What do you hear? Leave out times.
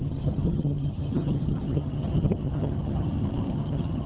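Narrow-gauge railway carriage running along the track, heard from on board: a steady rumble of wheels on rail with a thin high wheel squeal, broken by occasional knocks and jolts.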